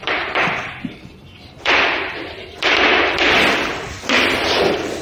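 Chalk on a blackboard while words are written: about seven sharp taps and strokes, each followed by a fading hiss.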